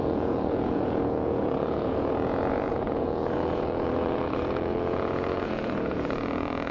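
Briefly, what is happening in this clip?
Pre-war motorcycle engine running hard at high revs, its pitch wavering and dipping slightly.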